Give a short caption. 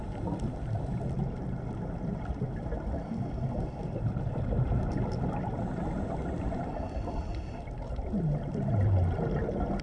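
Underwater sound of scuba breathing: exhaled bubbles from a regulator rumbling and gurgling.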